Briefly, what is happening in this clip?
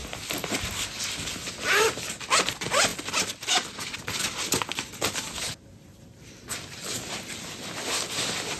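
Nylon packing cubes rustling and crinkling as they are handled and packed into a hard-shell suitcase, with scattered clicks and knocks of the case and its fittings.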